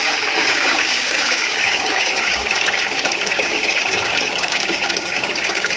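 A stream of water poured into a large metal pot of hot vegetable ghee and whole spices, gushing and splashing steadily as the pot fills.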